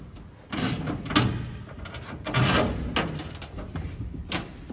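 Metal hardware being handled: a few sharp clicks, the loudest about one and a half seconds in and another near the end, between short scraping rattles of fasteners and a tool against the grille panel.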